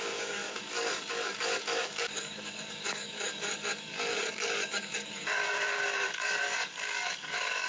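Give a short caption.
Wood lathe spinning a large log while a hand-held turning tool cuts into it: a steady scraping, rasping cut with rapid chatter as shavings come off.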